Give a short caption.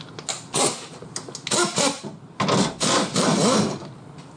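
A handheld pneumatic tool runs in a dozen or so short, rapid-clicking bursts as it spins out the nuts and bolts holding a car door's window regulator.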